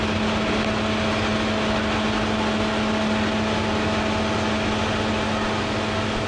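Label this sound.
hum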